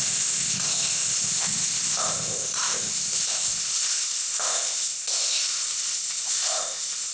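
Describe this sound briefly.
Cooked rice frying in hot oil with garlic in a metal pan, a steady sizzle, while a spatula stirs and scrapes it around the pan in repeated scrapes and knocks.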